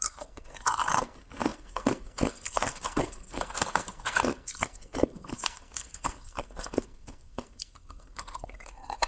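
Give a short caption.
Thin, brittle ice being bitten and chewed close to the microphone: a dense, continuous crackling crunch of many small sharp snaps. Loose thin ice pieces crackle and clink in the tray as fingers pick through them.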